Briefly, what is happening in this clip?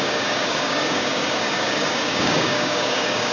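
CNC router spindle running at speed with its bit cutting a door-panel profile into a wooden board: a steady, loud whine and cutting hiss, with a few thin steady tones.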